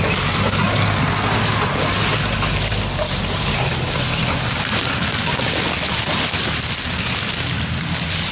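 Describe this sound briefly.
Footsteps pushing through grass and weeds, with stalks and dry grass rustling and crackling underfoot in many small irregular snaps.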